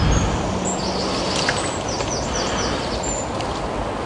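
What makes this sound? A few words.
bird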